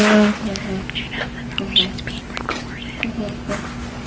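A young girl's voice: a short sung "uh" at the start, then a quiet steady hum, with a few light clicks from the plastic toy pieces she is handling.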